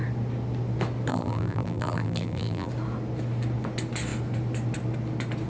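A woman whispering softly, with a few small clicks, over a steady low hum.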